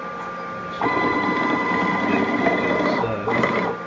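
Stepper motors on a small CNC milling machine running as an axis is moved: a steady whine for about two seconds, then a shorter burst and a click near the end.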